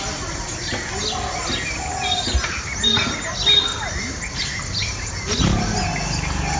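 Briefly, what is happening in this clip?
Many short, high chirps of small birds, with common tailorbird nestlings begging as an adult feeds them at the nest.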